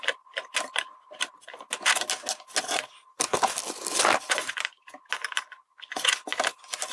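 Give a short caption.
Small clicks, taps and scrapes of tweezers, a soldering iron and a circuit board being handled on a wooden tabletop during soldering, in irregular bursts.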